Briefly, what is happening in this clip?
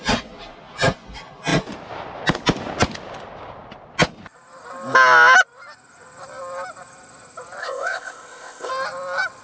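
Canada goose honking.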